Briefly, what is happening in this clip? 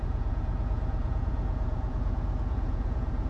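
A wooden river boat's engine running steadily under way, a low, even drone heard from the wheelhouse.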